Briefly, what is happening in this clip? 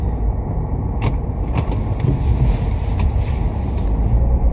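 Car driving slowly, heard from inside the cabin: a low engine and road rumble that grows slowly louder.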